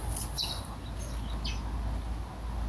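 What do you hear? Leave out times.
Small birds chirping now and then.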